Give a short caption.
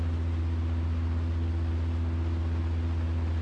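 Boat motor running steadily while the boat is under way.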